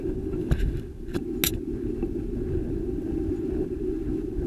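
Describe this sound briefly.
Muffled, steady rumble of road and wind noise picked up through a bicycle-mounted black-box camera while riding.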